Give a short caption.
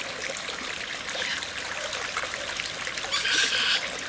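Small creek trickling and splashing over rocks, a steady flickering water sound.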